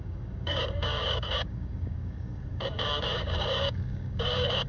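Steady low engine and road rumble inside a car's cabin. Over it come several short bursts of a thin, crackly voice from the race radio.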